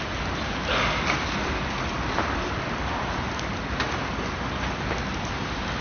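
Steady hiss of light rain on a wet street, with faint scattered footstep clicks on the wet pavement and a brief louder swish a little over half a second in.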